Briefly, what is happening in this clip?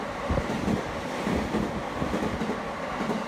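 Green-and-orange-striped stainless electric commuter train passing through a station at low speed: a steady rumble with the clack of wheels over rail joints.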